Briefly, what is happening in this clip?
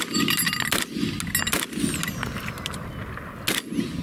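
Catamount Fury II 12-gauge semi-automatic shotgun firing birdshot.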